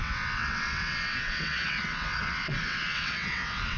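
Cheap electric dog hair trimmer buzzing steadily as it is run over body hair.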